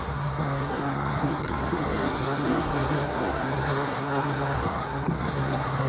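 2019 Yamaha 70 hp outboard motor running steadily under way, its low hum under heavy wind on the microphone and the rush of water from the hull and wake. A single brief knock about five seconds in.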